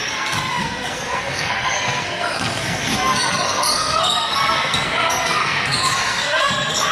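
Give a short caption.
Basketball game in a large gym: a ball bouncing on the hardwood court amid players' and spectators' voices, with a few brief high squeaks, all echoing in the hall.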